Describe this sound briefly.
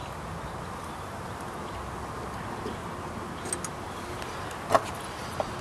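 Hand tap being turned into a hole in a lawn mower engine's flywheel: a few sharp metallic clicks from the tap and its T-handle wrench.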